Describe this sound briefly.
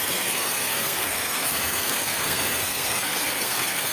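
Heavy downpour: a loud, steady hiss of rain on a paved courtyard and roofs, with runoff pouring off the eaves.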